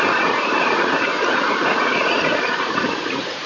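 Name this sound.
rain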